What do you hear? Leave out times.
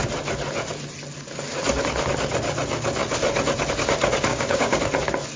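Raw cassava being grated by hand on a handheld grater into a plastic bowl.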